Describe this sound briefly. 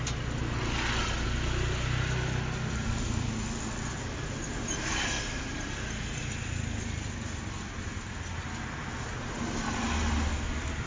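Beef lumpia frying on an oiled flat iron griddle, a steady sizzle with a few clicks of metal tongs, over a low rumble of street traffic.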